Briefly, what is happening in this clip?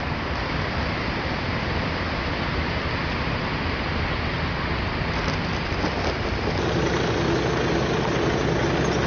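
Steady city road traffic noise, a continuous wash of passing cars.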